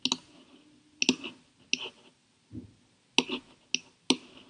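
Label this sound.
computer mouse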